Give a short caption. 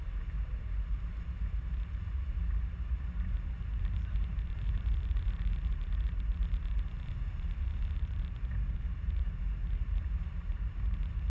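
Wind buffeting the microphone on a moving cable car, heard as a steady low rumble that grows slowly louder.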